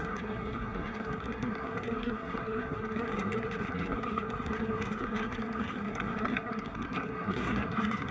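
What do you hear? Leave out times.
A vehicle engine running at a steady speed, a constant unchanging drone.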